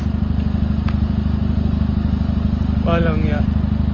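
A car engine idling steadily with a low, even drone.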